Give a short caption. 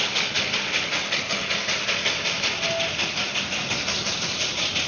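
Darjeeling Himalayan Railway narrow-gauge steam locomotive working steadily, its exhaust chuffing in a fast, even rhythm with steam hiss, heard from a coach window together with the rumble of the train running.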